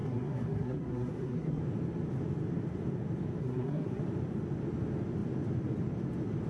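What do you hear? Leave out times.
Steady cabin noise of a Boeing 787-9 heard from a window seat in descent: an even rush of airflow and engine hum, with the wing's speedbrake spoilers raised.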